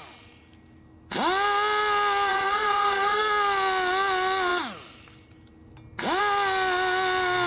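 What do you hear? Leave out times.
High-speed die grinder whining as it cuts into an aluminium Harley Twin Cam cylinder head during port work, its pitch wobbling as it cuts.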